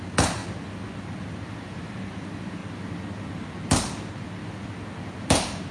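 Hand hammer striking hot axe steel on an anvil during forging: three sharp blows, unevenly spaced, each with a short ring, over a steady low hum.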